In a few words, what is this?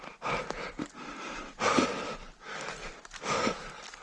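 footsteps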